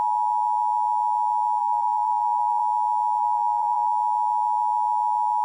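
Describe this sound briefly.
Emergency Alert System tones.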